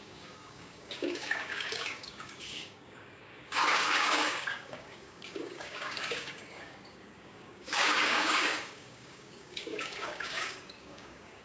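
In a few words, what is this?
pouring water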